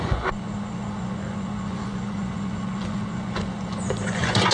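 A faint steady low hum, then, near the end, a short loud burst of rustling and knocks as someone moves right up against the microphone.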